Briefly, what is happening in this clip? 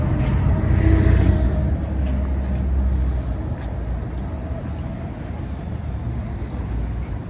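City road traffic: a steady low rumble of passing vehicles.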